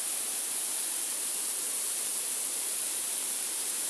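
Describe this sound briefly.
Waterfall water pouring and splashing over rocks, a steady rushing noise.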